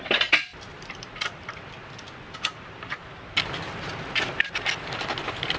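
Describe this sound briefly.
Steel chain clinking and jangling as it is handled and wrapped around a heavy electric motor, with scattered metallic knocks.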